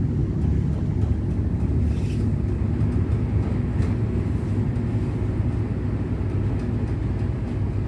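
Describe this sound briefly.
Steady low hum of running machinery or background traffic.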